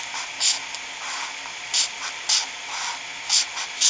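Felt-tip marker drawing on paper: a series of short, scratchy strokes, several in a few seconds, as straight line segments are drawn.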